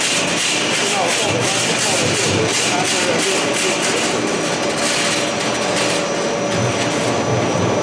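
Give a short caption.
Perforated cable tray roll forming line running as a punched steel sheet is fed along the roller conveyor into the forming stands. It makes a steady mechanical hum.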